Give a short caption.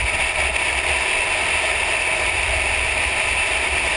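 Mercedes-Benz E63 AMG driving at speed, heard as a steady low rumble with wind and road noise and no clear rise or fall in engine revs.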